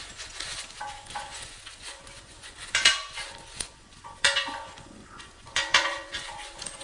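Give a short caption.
Metal fittings of a chrome mixer tap and its braided steel flexible hoses clinking and scraping against a washbasin as they are fed through the tap hole.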